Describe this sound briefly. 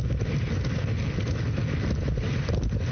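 Steady low rumble of wind buffeting the microphone of a camera riding on a moving vehicle, mixed with road and traffic noise.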